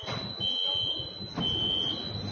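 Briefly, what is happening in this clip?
Metro train door-closing warning beeping as the doors slide shut.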